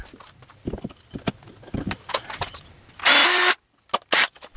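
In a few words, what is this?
drill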